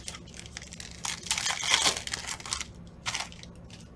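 A Panini Prizm football card pack being torn open: its wrapper crinkles and crackles in a dense run for nearly three seconds, loudest toward the end, then crinkles once more briefly just after.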